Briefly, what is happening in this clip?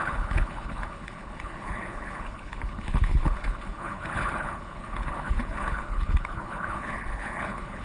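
GT Peace 9'r steel hardtail mountain bike rolling down a dry dirt singletrack: tyres on dirt and the bike rattling, with wind on the microphone.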